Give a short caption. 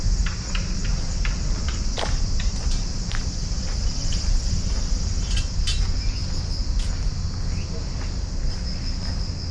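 A steady, high-pitched chorus of insects shrilling.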